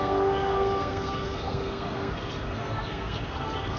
Flag Raising Ceremony, National anthem, Pull the flag-raising, Sony ECM-MS907, Sony Hi-MD MZ-RH1